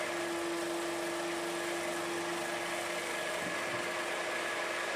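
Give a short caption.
Small electric flat-die pellet mill running under load as feed is poured into its hopper: a steady motor-and-die hum.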